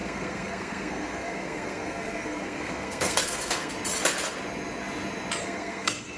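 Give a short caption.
Hand hammer striking a red-hot axe blank on a steel anvil.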